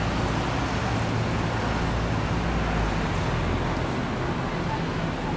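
Steady city traffic noise at a street intersection: vehicle engines running and passing, with a constant low engine hum under an even wash of road noise.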